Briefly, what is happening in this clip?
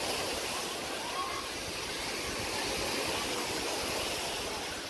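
Sea surf washing up onto a sandy beach in a steady rush, with the chatter of a beach crowd faint behind it.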